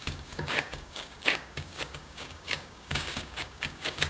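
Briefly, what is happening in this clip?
Disposable gloves rustling and crinkling as hands press and pat soft scone dough into a flat round, with many faint, quick, irregular clicks and soft pats.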